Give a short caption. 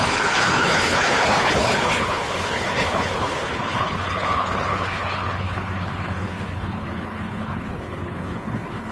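Embraer 175 regional jet on approach flying past.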